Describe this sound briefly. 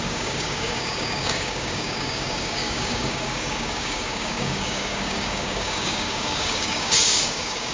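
Machine shop drilling spindle running steadily as it drills into steel parts clamped in a fixture under flood coolant: a constant mechanical hum with a faint steady tone.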